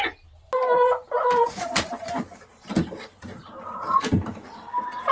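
Domestic hens clucking and calling: a loud drawn-out call at the start, then shorter clucks. Several sharp knocks are scattered through, the loudest one near the end.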